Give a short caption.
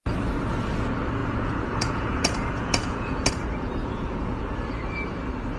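Steady background noise that drops out completely for a moment.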